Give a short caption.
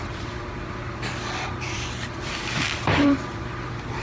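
Wooden pencil scratching over sketchbook paper in short, faint strokes.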